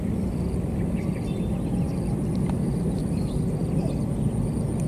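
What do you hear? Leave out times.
Outdoor ambience.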